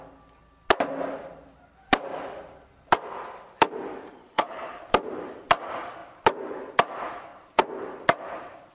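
Sledgehammer and wooden mallet blows on a timber house frame, driving a slat into the mortise of a log beam. About fourteen sharp knocks, each with a short ring from the wood; they come faster in the second half.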